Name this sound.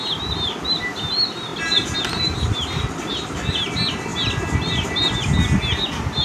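chick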